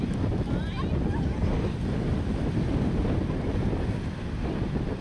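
Steady wind buffeting the camera microphone with a low rumble, over the wash of small breaking ocean waves on the beach.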